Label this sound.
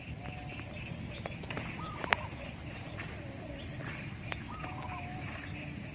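bird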